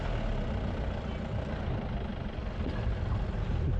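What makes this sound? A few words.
vehicle engine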